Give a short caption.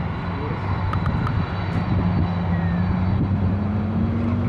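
Lexus IS300's inline-six engine revving up and down as the car is driven hard through tight turns.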